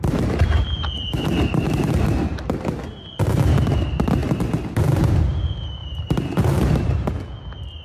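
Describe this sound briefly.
Daylight fireworks display: aerial shells bursting in rapid, rolling volleys of loud bangs and crackling.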